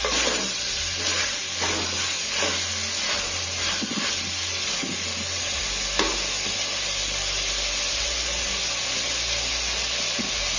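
Chopped vegetables sizzling in coconut oil in an earthen clay pot as they are sautéed and stirred, with scraping strokes against the pot through the first half and a single sharp knock about five and a half seconds in.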